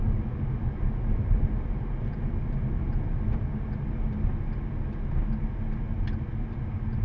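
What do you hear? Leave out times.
Inside a 2014 Volkswagen Passat 1.8T on the move: steady low road and tyre rumble with the turbocharged four-cylinder engine underneath.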